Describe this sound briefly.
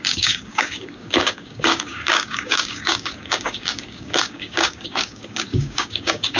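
A person chewing crunchy food close to the microphone, with mouth closed.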